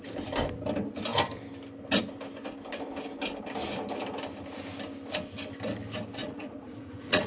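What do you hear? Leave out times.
Small metallic clicks and ticks of a furnace flame sensor being fitted back onto its burner bracket and its screw turned in with a screwdriver.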